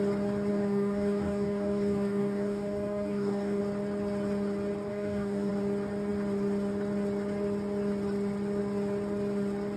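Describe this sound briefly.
Steady machine hum holding the same pitch throughout.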